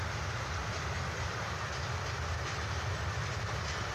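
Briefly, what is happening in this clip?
Freight train of tank wagons rolling along the track, the wheels rumbling steadily with a few sharp clacks. The rumble grows gradually louder.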